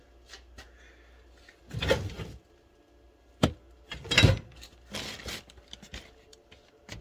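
Someone rummaging through car parts in search of a part: scattered rustles and knocks, with a sharp knock about three seconds in and a burst of rustling and clatter just after.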